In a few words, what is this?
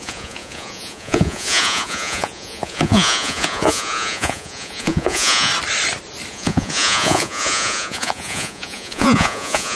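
axe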